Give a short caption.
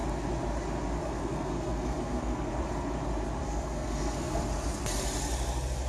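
Steady rumble of a car's engine and tyres heard from inside the cabin while driving slowly.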